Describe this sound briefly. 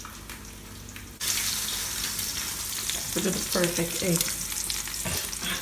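An egg frying in a stainless steel skillet on a gas stove.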